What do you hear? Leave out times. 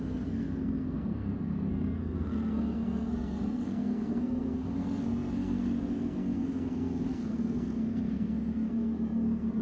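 ATV engine running steadily, heard close up from on board, its pitch rising and falling as the throttle is worked.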